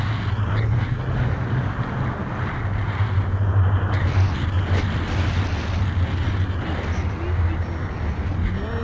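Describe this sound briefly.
Wind rushing over the camera's microphone in flight under a tandem paraglider: a loud, steady low buffeting that swells and dips as the airflow changes.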